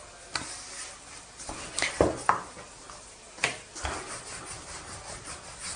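Wooden rolling pin rolling paratha dough out on a wooden board, a faint rubbing with a few soft knocks as the pin and dough are handled.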